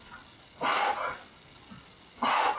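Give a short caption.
A man breathing out hard with each rep of weighted dips.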